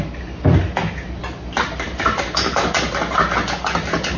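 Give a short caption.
Kitchen utensils clicking and knocking against dishware while food is prepared. There are two sharp knocks.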